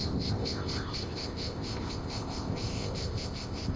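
Insects chirring faintly in an even, pulsing rhythm of about five pulses a second.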